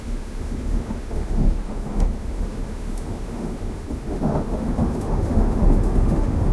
Childhood Home at, Rifle Range Rd, Kidderminster, Worcestershire, UK - A Place From My Life
I am dedicating this sound to this place. I lived here on this grass covered corner plot from my birth in 1946 to 1964. My late brother John was born on this spot in 1950. This was a happy place and full of memories for my family. The title on the map is our original address. The house has gone and whole area completely changed since then.
England, United Kingdom, 17 April 2021